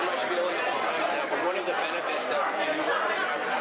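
Steady chatter of many people talking at once, overlapping conversations with no one voice standing out.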